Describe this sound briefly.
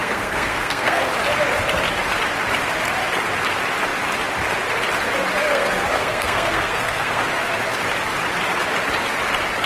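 Concert audience and orchestra applauding, a steady dense clapping, with a few voices calling out over it.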